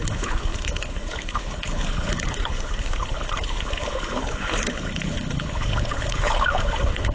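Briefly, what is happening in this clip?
Seawater sloshing and trickling against a camera held just under the surface, heard muffled and close.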